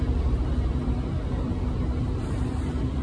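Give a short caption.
Freight train of bogie tank wagons rolling past: a steady low rumble of wheels on rail.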